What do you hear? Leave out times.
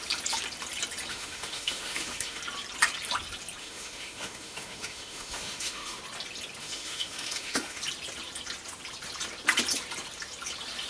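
Water from a hose pouring into a fish tank.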